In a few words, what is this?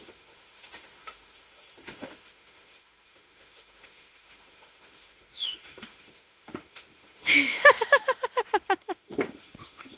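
chicken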